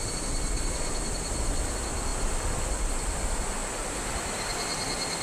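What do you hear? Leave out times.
Small waves breaking and washing up a sandy beach.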